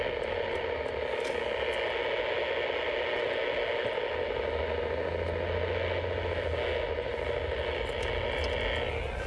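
Power line interference from a mobile amateur radio transceiver's speaker tuned to the AM aircraft band: a loud, steady, irritating noise, heard inside a moving vehicle with road and engine noise under it. Near the end the noise drops in pitch and eases slightly.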